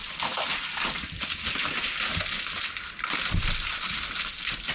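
Packing material crinkling and crackling as items are wrapped by hand, with a dull thump about three and a half seconds in.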